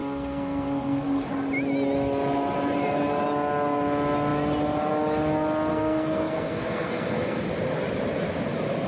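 Propeller engine of an aerobatic airplane droning, its pitch rising slowly as the plane dives, then fading about three-quarters of the way through. Surf washes underneath.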